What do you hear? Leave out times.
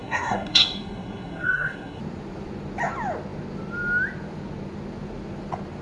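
Alexandrine parakeet calling: short squawks that slide down in pitch, traded with short rising whistle notes, about three of each spread across the stretch. A sharp click.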